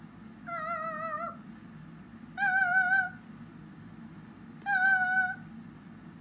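Cockatiel calling in four long, wavering notes, each just under a second and about two seconds apart, the pitch shifting a little from note to note.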